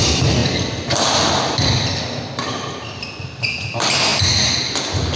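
Badminton rally: rackets striking the shuttlecock with sharp ringing pings, roughly one a second, each echoing off the hall. Brief sneaker squeaks on the court floor come in between, one about three and a half seconds in.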